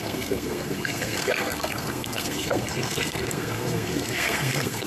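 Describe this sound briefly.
Small waves lapping and splashing against shoreline rocks, with irregular little splashes and clicks over a steady low wash of moving water.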